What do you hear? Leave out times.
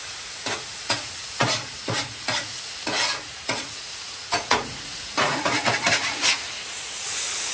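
Sliced chicken sizzling in oil on a hot steel flat-top griddle, with sharp metal clacks and scrapes of a spatula and bench scraper striking the griddle top as the stuck-together chicken is chopped apart.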